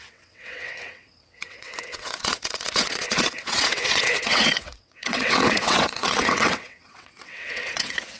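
A hand-held steel digging rod scraping and prying into crumbly quartz-vein rock, with grating and loose stones rattling. There are two loud spells of scraping, one from about one and a half seconds in and one from about five and a half seconds in, then softer scraping near the end.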